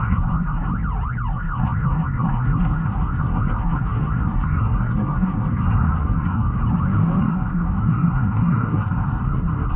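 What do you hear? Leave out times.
Can-Am Maverick X3 side-by-side's turbocharged three-cylinder engine running hard at race pace. The revs rise and fall continuously, with a high wavering whine over a low engine rumble.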